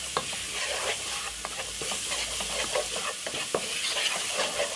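Onion, garlic and spring onion sizzling in oil in a frying pan, with a spoon giving scattered light clicks and scrapes against the pan as the mixture is stirred.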